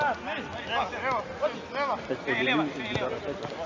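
Men's voices giving short, separate shouted calls during football play, with a single sharp knock about three seconds in.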